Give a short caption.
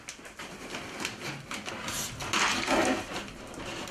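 Cardboard kit box and plastic parts tray being handled: irregular rustling and scraping with sharp knocks and clatters as the packaging is moved about and the tray lifted out.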